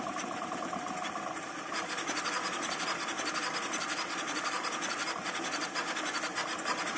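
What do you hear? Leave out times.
Home-built CoreXY 3D printer printing PLA at very high speed, up to 1000 mm/s with 40,000 mm/s² acceleration: its stepper motors and belts give a continuous buzzing whine with a rapid flutter as the print head changes direction.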